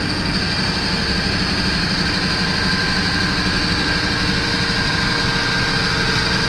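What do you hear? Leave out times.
Diesel engine of a BNSF work train with a rail crane car running steadily as the train rolls slowly past.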